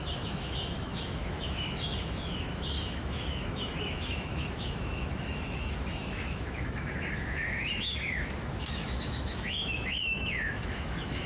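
Birds chirping: a quick run of short high chirps, then near the end a few louder calls that sweep up and down in pitch, over a steady low background rumble.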